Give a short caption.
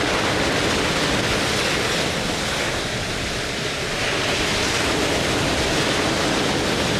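Wind gusting across the microphone: a rushing, rumbling noise that swells and eases several times.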